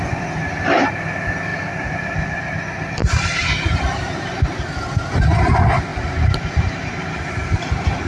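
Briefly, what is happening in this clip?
Ural 6x6 military truck driving slowly away at low revs, its engine a steady low rumble.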